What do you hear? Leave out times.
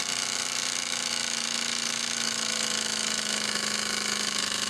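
Small double-acting oscillating steam engine, built from a casting kit, running at high speed on steam. Its exhaust beats come so fast that they run together into a steady mechanical buzz.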